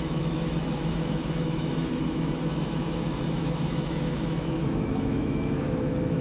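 Large circular sawmill blade ripping through a poplar log over the steady hum of the saw's power unit. The cut finishes about four and a half seconds in, and the blade then spins free with the hum carrying on.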